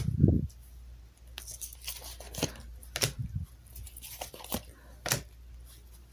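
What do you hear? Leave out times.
Tarot cards being handled, drawn and laid down on a cloth-covered table: a faint, irregular run of short sharp card clicks, snaps and slides.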